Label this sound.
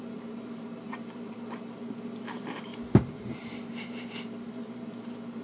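room hum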